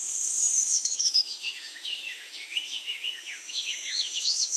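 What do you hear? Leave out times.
Small birds chirping and singing without pause, a busy overlap of quick trills and rising and falling whistles.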